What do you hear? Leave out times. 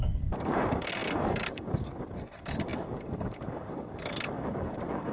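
Steel pieces and bolts of a hitch-mount log holder clinking and scraping as they are fitted together by hand on the hitch bar, in a few short bursts.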